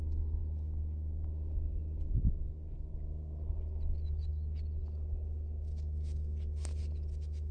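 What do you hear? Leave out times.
A steady low hum runs throughout, with soft scattered clicks and rustles of footsteps on a dry grassy dirt track.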